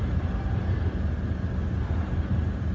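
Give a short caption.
Idling car engines, a steady low rumble.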